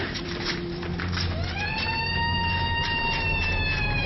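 A long, high wail rises quickly about one and a half seconds in, holds steady, then slowly sinks. A few faint clicks come before it.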